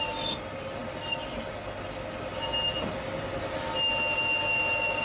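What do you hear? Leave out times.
Large metal lathe turning a long steel trailer axle tube, with a steady high metallic squeal and ringing over the machine's running noise.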